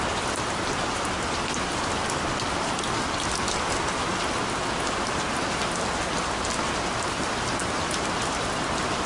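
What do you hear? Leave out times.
Gentle rain falling steadily, an even hiss with many small, sharp drop ticks scattered throughout.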